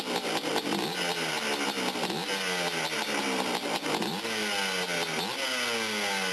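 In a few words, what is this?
ATV engine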